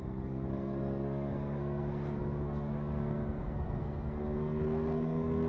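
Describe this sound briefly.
Aprilia Tuono 660's parallel-twin engine heard from on board while riding.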